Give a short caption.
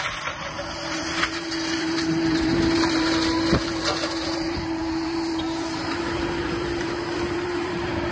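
Excavator running a hydraulic flail mower attachment: a steady mechanical whine with a lower hum that comes and goes, and scattered sharp knocks.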